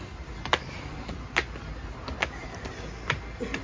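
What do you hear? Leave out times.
Footsteps climbing stone steps.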